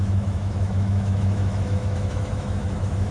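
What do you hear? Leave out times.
Kubota DC-60 rice combine harvester's diesel engine running with a steady low note at close range.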